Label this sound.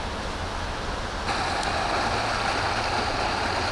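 ambient noise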